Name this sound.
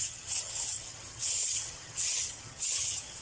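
broom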